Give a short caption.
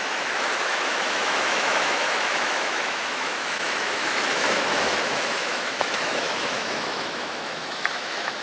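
Ocean surf washing over a rocky shoreline.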